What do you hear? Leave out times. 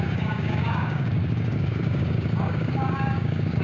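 Several dirt-bike engines idling together at a start line, with a couple of revs that rise and fall in pitch. A man's voice talks over them.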